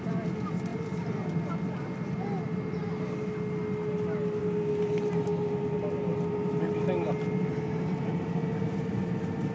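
Cabin noise inside an Airbus airliner taxiing: the jet engines' steady low hum with a steady whine held at one pitch, and passengers talking in the background.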